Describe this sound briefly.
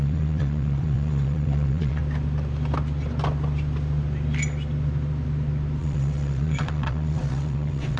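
Steady low mechanical hum with scattered sharp metallic clinks and taps from tools and engine parts being handled.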